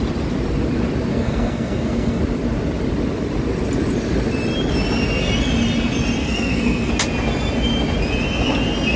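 Passenger train running on the rails: a steady low rumble of wheels on track, with faint high-pitched wheel squeal in the second half and one sharp click near the end.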